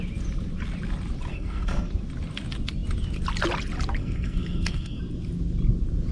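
A hooked bluegill splashing and thrashing at the lake surface as it is reeled up beside a kayak, with a few short sharp clicks and a splash about three seconds in, over a steady low rumble.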